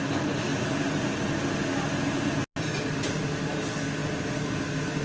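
Steady cooking noise from a large wok of ground-meat sauce simmering on the stove, an even hiss with a low hum under it. The sound cuts out for a split second about halfway through.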